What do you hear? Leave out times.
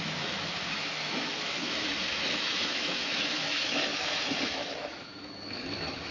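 N gauge model locomotive running on its track.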